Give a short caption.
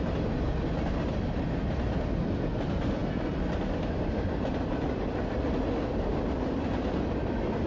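A BNSF mixed freight train rolling past, its cars' wheels clacking steadily over the rail joints in a continuous rumble.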